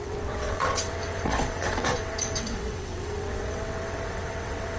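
A computer's fan or drive whining, with terrible death noises: a wavering whine whose pitch dips and climbs back about every three seconds. Between about one and two and a half seconds in, a cluster of sharp clicks and rustles from hands working hair and bobby pins close to the microphone.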